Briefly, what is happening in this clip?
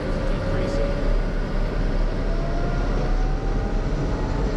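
Piper Meridian M500's Pratt & Whitney PT6A turboprop and propeller running at low power just after engine start: a steady, loud whine over a deep rumble, with a tone that slowly rises in pitch.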